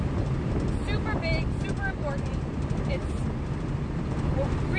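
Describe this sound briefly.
Steady low road and engine rumble inside a moving car's cabin, with wind buffeting the microphone and a person talking over it now and then.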